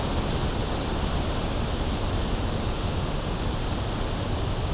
Chaumont-Gistoux, Belgique - Poplars
Wind in the poplars in the Tout-Vent street, the leaves are noisy. The name means "all the winds".
Chaumont-Gistoux, Belgium, 10 September 2016, ~12:00